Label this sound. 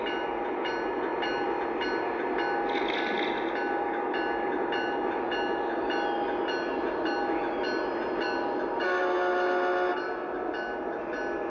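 model train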